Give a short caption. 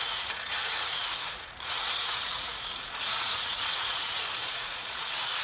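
Electric ratchet running a stud in, in several runs with short pauses between them and a faint high whine over a hissy rattle.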